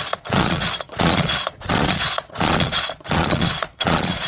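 Recoil starter cord of a Ryobi petrol two-stroke multi-tool yanked about seven times in a steady rhythm, the engine turning over with each pull but never firing: a hard-starting engine that will not catch on half choke.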